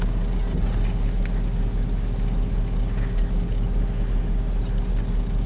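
A car engine running, heard from inside the cabin: a steady low rumble with a faint steady hum and a few faint ticks.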